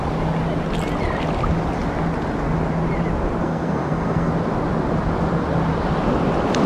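Shallow surf washing steadily with wind on the microphone, with a faint low hum underneath and a few faint ticks about half a second in and again near the end.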